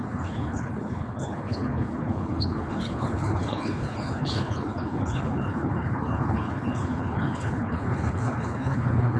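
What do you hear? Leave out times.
Birds calling, short high chirps over a steady outdoor rush.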